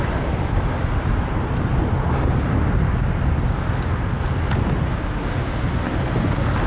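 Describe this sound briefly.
Wind buffeting a cyclist's camera microphone while riding.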